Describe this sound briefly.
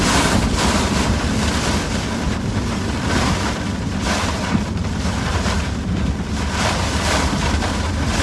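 Hurricane wind and rain buffeting a car as it drives along a wet, flooding road, heard from inside the cabin. The tyres hiss through the water under a low, steady rumble, and the noise surges in gusts.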